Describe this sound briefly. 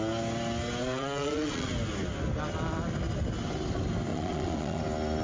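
Two-stroke motorcycle with an HTX aftermarket exhaust under way.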